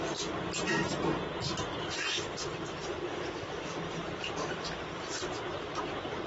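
Close-miked chewing and wet mouth smacks of a man eating egg curry and paratha: a run of short faint clicks, with a louder smack about two seconds in.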